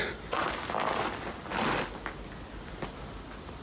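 A few soft footsteps and breaths inside a small enclosed stone chamber, dying away after about two seconds.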